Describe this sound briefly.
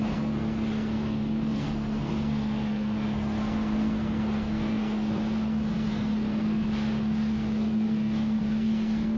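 Sea-Doo Fish Pro personal watercraft running at steady cruising speed: an engine and jet drone at one unchanging pitch over rushing water spray and wind on the microphone.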